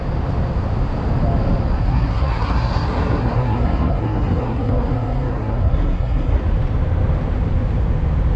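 Steady city road traffic noise, with the low rumble of cars, buses and trucks running along the street.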